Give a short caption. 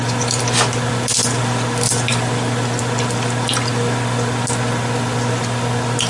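Crab-leg shell being picked apart by hand: scattered short clicks and wet squishes of the shell and buttery crab meat.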